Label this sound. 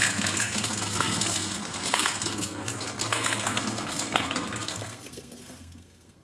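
marbles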